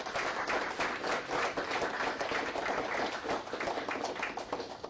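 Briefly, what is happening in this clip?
Audience applauding.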